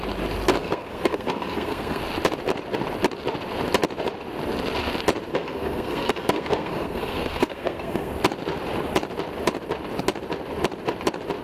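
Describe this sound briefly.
Fireworks display with shells bursting overhead.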